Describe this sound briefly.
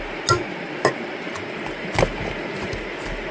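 Light clinks and knocks of cooking gear and dishes being handled at irregular intervals.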